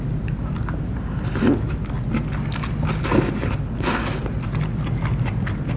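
Udon noodles being slurped up from chopsticks in three short slurps, with small mouth clicks between them. There is a single sharp click near the end.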